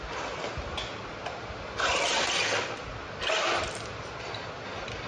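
Toy RC monster truck's electric motor whirring in two short bursts, about two and three and a half seconds in, as its tyres scrabble over a model SUV, with plastic interlocking blocks clattering as the ramp under it collapses.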